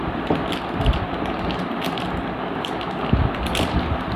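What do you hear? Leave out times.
Clear plastic zip-lock bag crinkling and crackling as it is handled and pulled open, with irregular sharp clicks over a steady background hiss.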